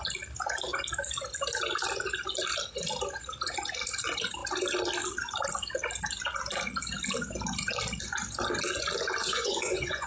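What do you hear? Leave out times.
Water pouring from a small sheet-waterfall spout into a koi pond, splashing continuously.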